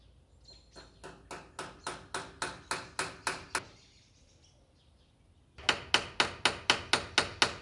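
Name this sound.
hammer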